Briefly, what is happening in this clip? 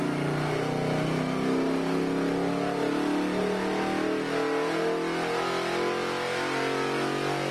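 392-cubic-inch Gen III Hemi stroker V8 running on an engine dyno: idling smoothly.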